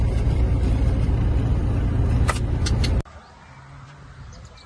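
Steady low rumble of engine and road noise inside a moving Toyota car's cabin, with a few sharp clicks shortly before it cuts off abruptly about three seconds in. After the cut, quiet outdoor ambience with a few faint bird chirps.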